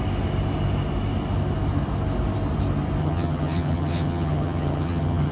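A steady low hum, with a few faint light clicks and scrapes about three and a half seconds in as bones are pulled from a raw fish fillet.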